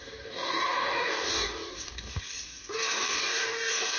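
Movie soundtrack of a rainstorm dinosaur-attack scene, heard through a laptop speaker: rain noise and creature and effects sounds, swelling about a second in, dropping briefly, then louder again from about three seconds on.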